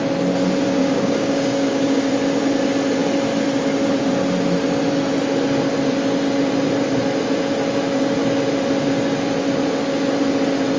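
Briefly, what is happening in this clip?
Steady whirring hum of a powered-up DMG Mori Sprint 42/8 CNC Swiss-type lathe, its motors and fans running with no cutting, carrying two steady low humming tones.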